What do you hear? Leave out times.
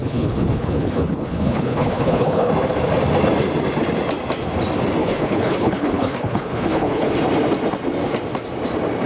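JNR 485 series electric multiple unit pulling away from a station and passing close by, its wheels clacking over the rail joints.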